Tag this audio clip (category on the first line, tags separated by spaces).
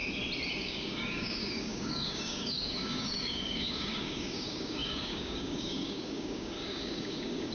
Soundscapes > Nature
Dendrophone artistic-intervention natural-soundscape data-to-sound weather-data raspberry-pi nature field-recording phenological-recording alice-holt-forest soundscape sound-installation modified-soundscape